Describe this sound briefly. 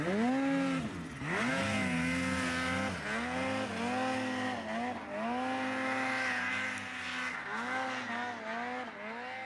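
Turbocharged two-stroke snowmobile engines revving up and easing off again and again as the sleds push through deep powder.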